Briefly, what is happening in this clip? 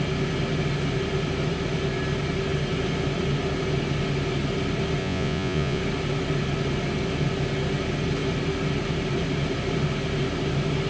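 Tower air fryer oven running mid-cook, its fan giving a steady, even hum with a low drone underneath.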